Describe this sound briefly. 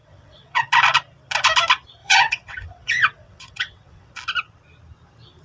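Pet budgerigars chirping.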